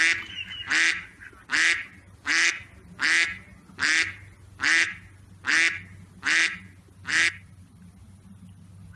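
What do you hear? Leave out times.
Mallard hen quacking.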